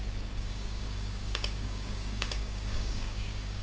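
Computer mouse clicking, three sharp clicks about a second apart over a faint low hum.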